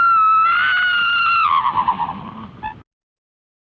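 A long, high-pitched cry held on one slightly wavering pitch. It then falls with a quaver and cuts off suddenly about three seconds in.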